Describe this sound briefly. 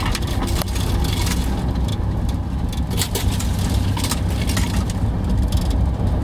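Narrow-gauge diesel locomotive running under way, heard from inside the cab: a steady low engine rumble with many small knocks and rattles.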